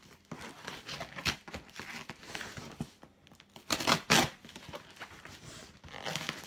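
A knife slitting the packing tape on a taped cardboard parcel, with the cardboard and tape tearing and crinkling as it is pulled open in a series of uneven rips. The loudest tearing comes about four seconds in.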